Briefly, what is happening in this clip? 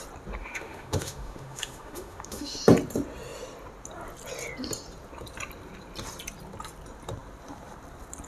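People eating rice and curry by hand from stainless-steel plates: fingers mixing and scraping rice against the metal, with scattered sharp clicks and taps, and chewing.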